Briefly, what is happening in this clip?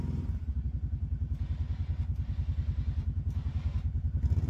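ATV engine running and revving up and down several times as the quad pushes a plow blade through snow, with a few sharp knocks.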